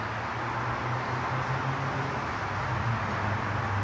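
A steady low mechanical hum, edging slightly louder toward the end.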